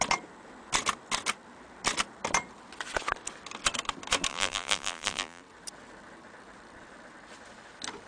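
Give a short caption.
Bar-Let vintage portable typewriter being typed on.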